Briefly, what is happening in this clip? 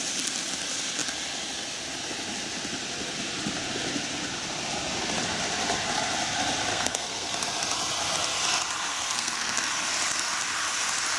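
N-gauge model electric trains running on canted model track: a steady rattling hiss of the small wheels on the rails, rising and falling as the cars pass close by.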